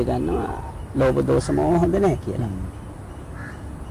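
A man speaking in two short phrases, the second ending a little after halfway, then a quieter pause.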